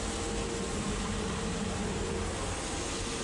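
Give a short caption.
Grain-handling machinery at the bins running steadily: an even mechanical drone with a faint constant hum, from the grain auger taking corn from the unloading truck and the bin's aeration fan.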